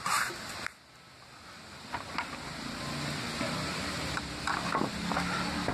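Hands and a small screwdriver handling a netbook's plastic case: a few scattered clicks and taps over steady low background noise, which cuts out briefly about a second in.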